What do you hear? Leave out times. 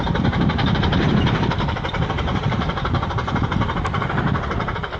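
Two steam locomotives, Triassic and Liassic, working hard together as they haul a train up a gradient, their exhaust chuffing heard from afar over a steady rumble. The sound fades as the train draws away.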